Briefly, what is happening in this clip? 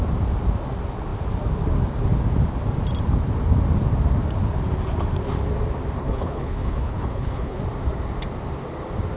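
Wind buffeting an action camera's microphone, a gusty low rumble that rises and falls, with two or three faint clicks.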